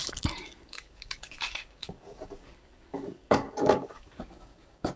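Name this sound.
masking tape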